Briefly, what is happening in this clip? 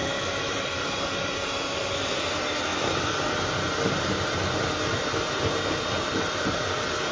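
Handheld electric mixer running steadily, its beaters whisking eggs and sugar in a glass bowl for pastry cream.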